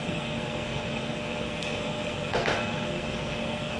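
Steady room hum with a spoon clinking once against a plate about two and a half seconds in, and a fainter tick just before it.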